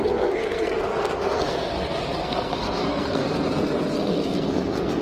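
Republic of Singapore Air Force F-16 fighter jets flying past overhead: loud, steady jet engine noise with a low tone that drifts slightly down.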